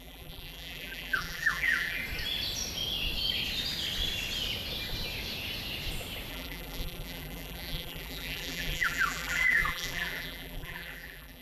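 Birds chirping in a dawn-chorus-like ambience: many short overlapping calls and quick falling whistles over a faint outdoor noise bed. The sound fades out near the end.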